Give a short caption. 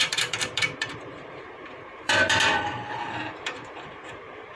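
Metal clinks, knocks and rattles from handling and fitting the steel pedal linkage rod of an industrial sewing machine stand.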